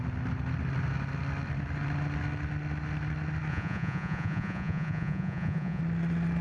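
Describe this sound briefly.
Comer C50 two-stroke engine of a Bambino kart running flat out, heard from onboard.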